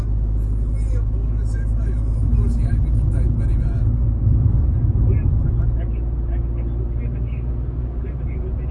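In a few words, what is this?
car interior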